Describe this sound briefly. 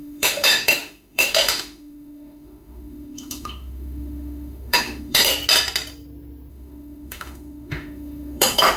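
A metal spoon clinks and scrapes against a glass bowl and a steel grinder jar as tamarind pulp is spooned across.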